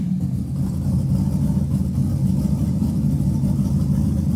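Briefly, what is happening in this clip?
Twin-turbo 438 billet LS small-block V8 of a Corvette C6 drag car running on a hub dyno.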